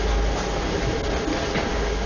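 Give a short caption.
Steady rumbling and rustling handling noise from a handheld microphone carried by someone walking, with a few faint clicks.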